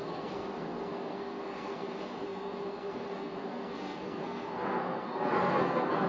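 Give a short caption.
Docklands Light Railway train running on electric traction, its motors giving a steady whine.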